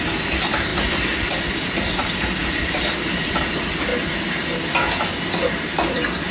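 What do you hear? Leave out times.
Onions frying in mustard oil in a metal wok, sizzling steadily as they brown. A flat metal spatula stirs them, scraping and tapping against the pan now and then.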